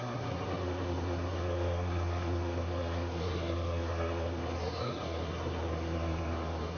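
Steady low machine hum with a wide noisy hiss, unbroken throughout. Two faint, short, falling bird chirps sound over it in the middle.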